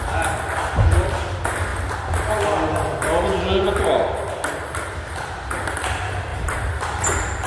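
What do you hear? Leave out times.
Table tennis rallies: the plastic ball clicking off the paddles and bouncing on the table in quick alternation, over and over.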